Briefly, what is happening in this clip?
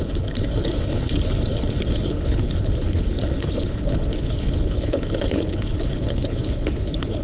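Mountain bike ridden along a dirt singletrack, heard from a handlebar-mounted camera.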